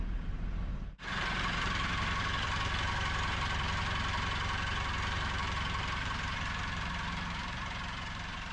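Sailboat's inboard engine idling steadily, first as a low hum, then, after a sudden break about half a second in, heard close up with a louder clatter. The sound slowly fades away near the end.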